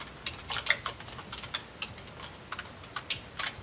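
Computer keyboard being typed on, irregular keystroke clicks in short runs.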